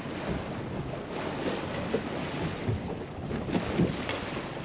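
Wind buffeting the microphone over sea water sloshing around a small boat, with a couple of faint knocks near the end.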